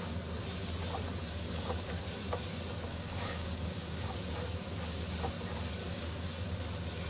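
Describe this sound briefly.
Diced red onion sizzling in hot oil in a non-stick frying pan, with a steady hiss, while a wooden spatula stirs and scrapes it around the pan in short strokes.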